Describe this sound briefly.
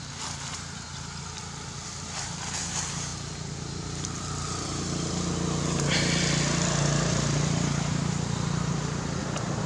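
Passing motor-vehicle traffic.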